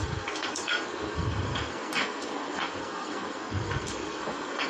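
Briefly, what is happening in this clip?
Eating sounds: scattered short smacks and clicks of chewing by mouth, and of hands at the plates and a plastic soft-drink bottle, over a steady hiss.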